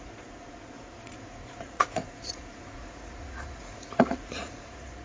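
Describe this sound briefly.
Light clicks and taps of hands and small tools handling a tablet during a display replacement: a few single clicks spread out.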